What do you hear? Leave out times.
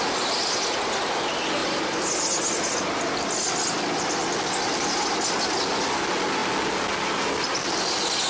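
Go-kart engine running hard through a lap, its pitch rising and falling with the throttle, with the tyres squealing in short bursts through the corners, heard from a camera mounted on the kart.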